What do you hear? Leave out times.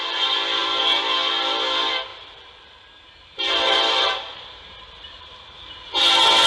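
Diesel freight locomotive's air horn sounding for a grade crossing.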